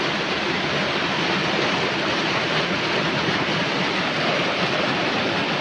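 Heavy rain pouring down steadily, an even, unbroken rush of water.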